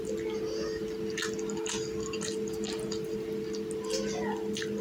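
A person chewing a mouthful of rice and fish curry, with scattered wet lip-smacks and clicks, over a steady low hum.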